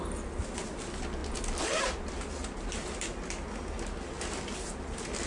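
Clothing fabric rustling as a dress and scarf are handled and folded: a run of short brushing swishes, the loudest about one and a half seconds in.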